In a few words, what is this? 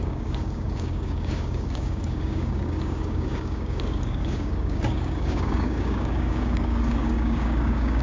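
truck engine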